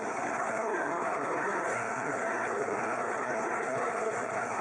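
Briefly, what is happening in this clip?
Hardinge Cobra 65 CNC lathe running with its spindle stopped, a steady machine hum with held tones.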